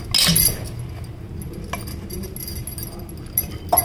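A few metallic clinks and scrapes on a stainless-steel pot as soft cooked mash is handled in it: a louder rattle about half a second in, then single light taps near two seconds and near the end.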